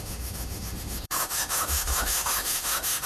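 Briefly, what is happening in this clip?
A few sharp clicks.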